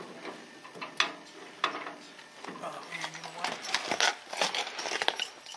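Irregular metal clicks and clanks, sharp and uneven, coming thickest in the second half, with voices talking in the background.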